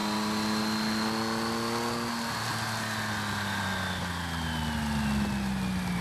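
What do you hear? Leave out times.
1988 BMW K75 three-cylinder motorcycle engine running at speed, heard from on board over a steady rush of wind.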